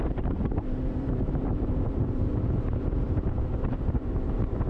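Boat's outboard motor running steadily as the aluminum fishing boat travels across the lake, with wind rushing over the microphone.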